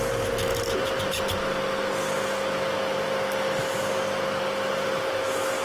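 Anycubic Kobra 3D printer's stepper motors whining as they drive the print head and bed into position to begin automatic bed leveling, with a few sharp clicks about half a second in. A steady hum runs underneath, and the motor tones stop about four and a half seconds in.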